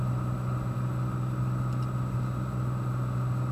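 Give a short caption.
Piper PA-46's engine and propeller droning steadily, heard from inside the cockpit.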